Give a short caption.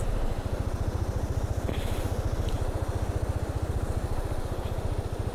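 KTM adventure motorcycle's single-cylinder engine idling with a steady, even pulse.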